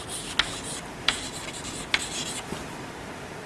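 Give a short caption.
Chalk writing on a chalkboard, faint: soft scratching strokes punctuated by sharp, irregular taps as the chalk strikes the board.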